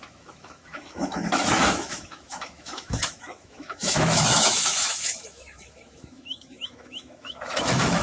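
Concrete blocks and rubble crashing down as a CASE wheeled excavator's bucket knocks down a breeze-block wall. The noise comes in three bursts of about a second each, with a single sharp knock between the first two.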